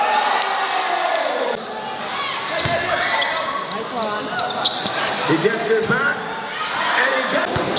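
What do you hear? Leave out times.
Live game sound from a crowded gym: a basketball bouncing on the hardwood court among a steady hum of crowd and player voices, with sharp clicks and knocks scattered throughout.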